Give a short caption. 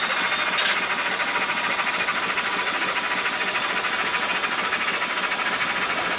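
Steady hiss from the steam yacht Gondola under way, with a faint steady tone and a few sharp ticks.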